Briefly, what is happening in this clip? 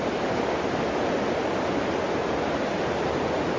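Flowing river water rushing steadily, an even noise with no breaks.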